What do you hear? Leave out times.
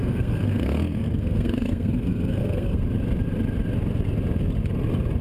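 Dirt bike engine running under load on a muddy trail.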